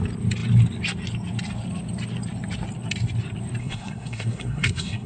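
Footsteps on a dirt trail, irregular crunching ticks a second or so apart, over a low rumble on the phone's microphone that swells about half a second in.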